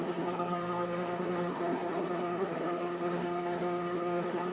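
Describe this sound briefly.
A steady hum of several held tones that does not change.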